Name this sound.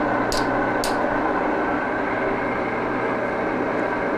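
hammer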